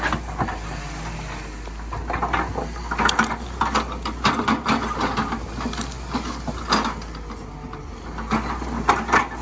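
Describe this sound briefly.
Excavator working in soil: its diesel engine runs steadily, its note rising and falling as the hydraulics are worked, with frequent sharp knocks and clatters from the bucket and arm.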